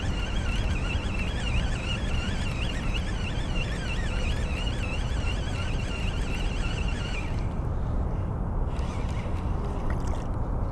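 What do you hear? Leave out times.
Steady low rumble of wind on the microphone, heard over the kayak on open water. Over it, a high warbling tone wavers rapidly up and down.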